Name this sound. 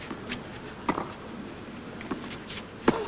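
tennis ball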